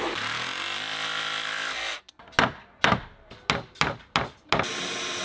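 Cordless drill driving a hole saw through a plywood board: a steady run, then a string of short bursts of the trigger, then a steady run again near the end.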